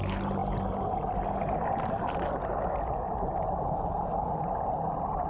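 Honda 35cc four-stroke outboard and its spinning propeller on a kayak drive leg, heard underwater: a steady drone and whine, with water rushing past.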